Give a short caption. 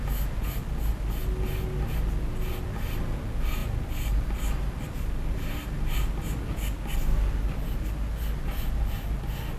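Graphite pencil scratching on paper, sketching circles in a long run of short, quick strokes, over a steady low hum.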